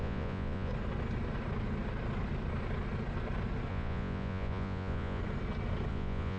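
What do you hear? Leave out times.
Truck's diesel engine running with a steady low rumble while a reversing alarm beeps on and off in a high, evenly repeating tone.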